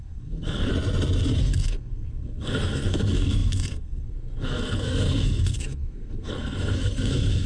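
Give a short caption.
A knife slicing through a packed block of kinetic sand: a grainy scraping, repeated in about eight separate strokes with short pauses between them.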